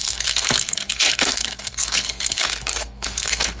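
A foil trading-card booster pack being torn open and crinkled by hand, in a run of irregular crackles that are loudest about a second in and again later on.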